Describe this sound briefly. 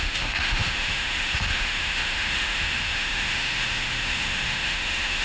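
A vehicle driving through deep floodwater: a steady rushing hiss of water washing and sloshing around the wheels and body.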